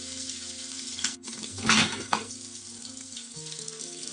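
Chicken pieces sizzling as they shallow-fry in oil in a frying pan, with a short, louder burst of noise about two seconds in.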